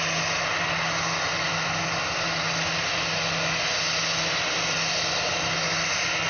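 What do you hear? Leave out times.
Airbus A320's CFM56 turbofan engines running at taxi power as the airliner taxis past: a steady jet whine and rush.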